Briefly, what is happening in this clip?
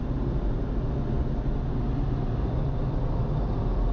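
Automatic car wash air dryer blowers heard from inside the car's cabin.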